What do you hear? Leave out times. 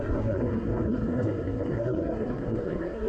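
Waterfall water churning into a plunge pool, heard underwater: a muffled, steady low rumble with scattered clicks and knocks.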